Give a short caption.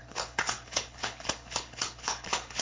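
A deck of tarot cards, the Tarot Teacher deck, being shuffled by hand.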